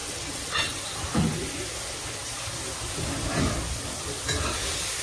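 Mushrooms and eggs frying in a pan, giving a steady sizzle, while a spoon stirs the mushrooms. One sharp click comes about three-quarters of a second in.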